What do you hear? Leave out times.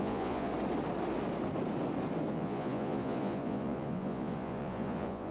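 Steady wind noise on the microphone over the low rumble of a tour boat's engine and water.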